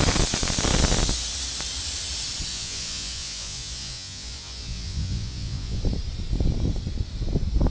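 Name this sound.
air hiss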